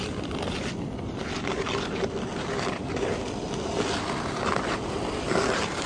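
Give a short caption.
Steel ice-skate blades scraping and carving across hard natural black ice, stroke after stroke, picked up close to the ice surface.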